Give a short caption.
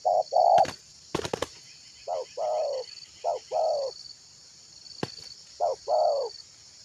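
Spotted doves cooing in repeated phrases of two to five short, low coo notes, with pauses between phrases.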